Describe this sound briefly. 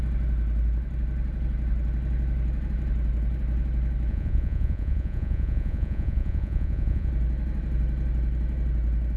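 Ducati Scrambler 1100's air-cooled L-twin idling steadily through an Akrapovic Slip-On Line titanium exhaust, with a low, even note.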